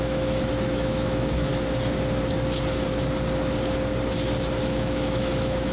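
A steady electrical hum: one unbroken mid-pitched tone over low room noise. A few faint rubbing sounds as a cloth wipes a sink faucet, and a soft knock near the end.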